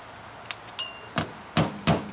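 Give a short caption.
Hammer driving nails through a 0.7 mm zinc eaves flashing into the flat roof's edge: a few scattered blows, a short metallic ring.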